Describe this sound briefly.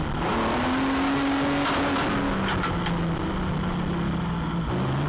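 Stockcar engine heard from a camera on the car's own chassis, revving and easing off through the corners.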